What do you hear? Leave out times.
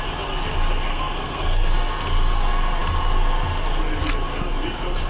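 Computer mouse clicking, about a dozen single sharp clicks at irregular intervals, over a low steady hum.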